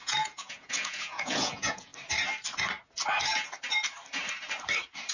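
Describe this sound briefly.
Close-up eating sounds: slurping and chewing spoonfuls of rice and frozen tofu in broth, in quick irregular bursts, with a metal spoon clinking against a ceramic bowl.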